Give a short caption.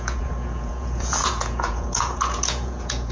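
A plastic stick-pack sachet crinkling and being torn open and squeezed, with many scattered small clicks and crackles of plastic packaging being handled.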